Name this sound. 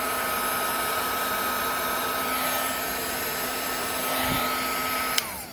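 heat gun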